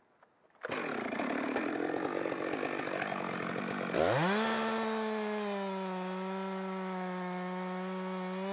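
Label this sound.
chainsaw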